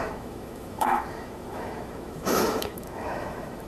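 A santoku knife cutting broccoli florets on a plastic cutting board. The blade knocks sharply on the board about a second in, and a short rasping cut follows a little past halfway.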